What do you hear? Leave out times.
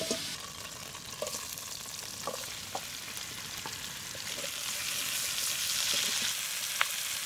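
Vegetables frying in a cast-iron pan over an open fire.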